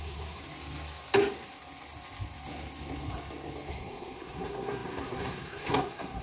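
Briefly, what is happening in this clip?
Fat sizzling on hot charcoal under a whole sheep roasting on a hand-turned metal spit, with three sharp knocks as the spit is turned.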